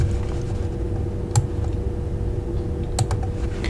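A few faint, sharp clicks, scattered singly through the pause, over a low steady hum and room noise.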